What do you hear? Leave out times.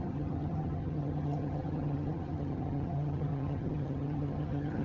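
Running noise inside a Bombardier Innovia Metro 300 light-metro car as the train leaves a station.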